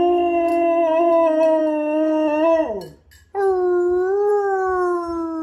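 Siberian husky howling: one long, steady howl that drops in pitch and breaks off about three seconds in, then after a short pause a second long howl that rises and falls gently.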